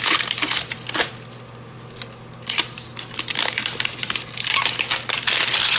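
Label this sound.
foil wrapper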